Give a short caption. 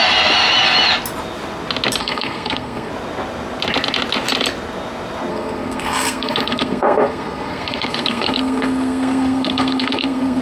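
Chopsticks clicking rapidly against a ceramic rice bowl in short runs as rice is shoveled into the mouth.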